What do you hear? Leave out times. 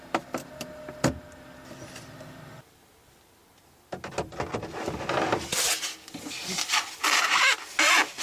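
Clicks, knocks and rubbing from plastic water tanks being handled, wiped and slid into a cabinet.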